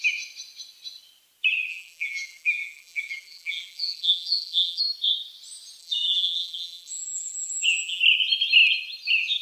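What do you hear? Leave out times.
Birdsong: a bird singing long runs of quick, high, downward-sweeping notes, with a few short pauses between phrases.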